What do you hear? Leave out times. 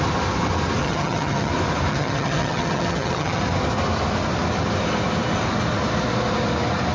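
Maize grits grinding machine running steadily under load, a continuous mechanical rush with a faint steady hum from its motor.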